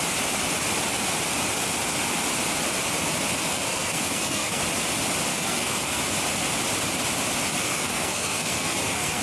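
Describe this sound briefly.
A mountain waterfall and its torrent pouring over rocks.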